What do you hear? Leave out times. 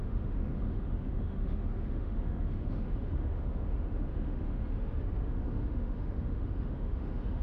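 Steady low rumble and hum of the ro-pax ferry Mega Express's engines and onboard machinery running at the quay, with a steady hum tone held throughout. Faint short high chirps come a few times.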